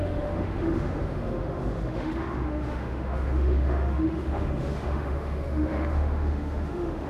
Prague, Czech Republic - Pedestrian Tunnel from Žižkov to Karlín
recorded as part of Radio Spaces workshop in Prague